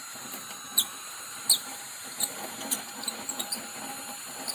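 Hand-cranked drill in a drill stand boring into a wooden board: a steady gear whir and grind of the bit in the wood, with short, sharp high squeaks now and then.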